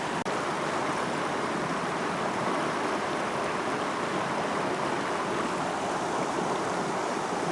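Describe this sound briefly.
Mountain river running over rocks.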